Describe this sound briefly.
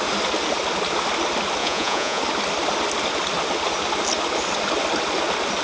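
Steady rush of a small rocky stream running over stones, with a few short, sharp crunches scattered through it as raw green guavas are bitten into.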